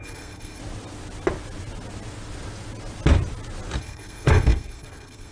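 Metal engine parts and tools handled on a wooden workbench: a light click, then two sharp knocks about a second apart, the second the loudest with a quick follow-up knock.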